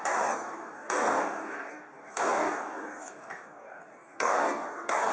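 Pistol shots from a competitor running an IPSC course of fire: five shots at uneven intervals, each followed by a long echo.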